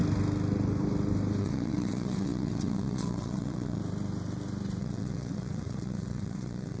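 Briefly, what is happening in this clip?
Walk-behind lawn mower running steadily while cutting grass, growing gradually fainter as it is pushed away.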